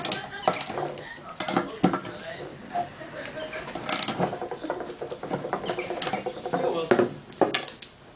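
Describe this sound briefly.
Hand socket ratchet clicking in uneven runs of return strokes as clamp bolts are drawn down, squeezing a polyurethane-lined aluminium clamp shut.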